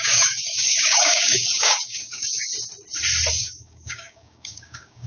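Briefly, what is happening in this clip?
Thin spring roll (lumpia) wrappers rustling as they are peeled apart and handled.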